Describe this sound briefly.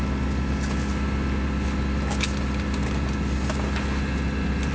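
A sailing yacht's engine runs steadily while motoring, a deep continuous hum.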